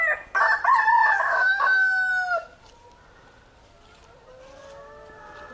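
A rooster crowing loudly, its call held and then falling away at the end, about two seconds in. A fainter, drawn-out crow follows from about three and a half seconds in.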